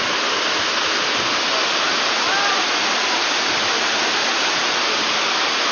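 A wide waterfall pouring down a stepped wall, a steady, dense rush of falling water.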